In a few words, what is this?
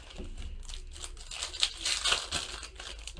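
card pack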